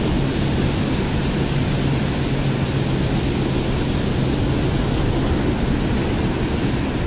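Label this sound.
ocean surf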